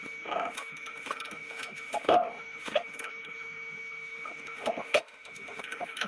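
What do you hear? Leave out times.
Precision Matthews 1440TL lathe taking a roughing cut with a boring bar inside a heat-treated 4140 steel hub: a steady high whine under irregular clicking and ticking from the cut.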